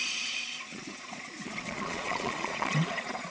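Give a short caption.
Scuba diver breathing through a regulator underwater: about four slow breaths, each a high hiss on the inhale and a bubbly rush of exhaled air. A faint steady hum sounds between the breaths.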